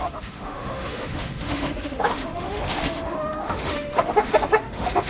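Chickens clucking and calling, with a drawn-out wavering call in the middle and a quick run of short, sharp clucks near the end.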